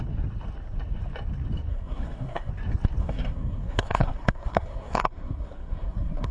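Mountain bike rolling over a dry dirt track, a steady low rumble of tyres and wind on the chest-mounted camera's microphone. About three and a half seconds in come a handful of sharp knocks as a gloved hand bumps the camera.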